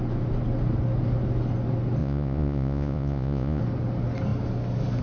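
Steady low hum inside a Dover traction elevator car, with a few faint clicks near the end.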